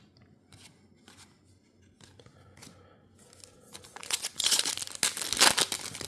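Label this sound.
card pack wrapper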